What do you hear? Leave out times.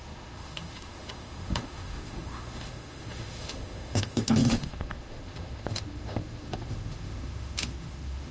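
Sharp clicks and knocks of an electric kettle being taken apart by hand: a few scattered strikes.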